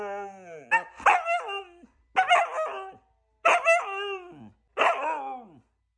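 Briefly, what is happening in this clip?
Siberian huskies howling and 'talking'.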